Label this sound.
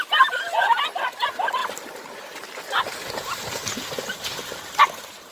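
puppies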